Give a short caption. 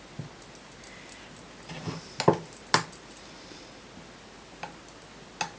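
Metal spoon clinking and scraping against glass and ceramic bowls while smoothing thick grape-must pudding. A few sharp clinks.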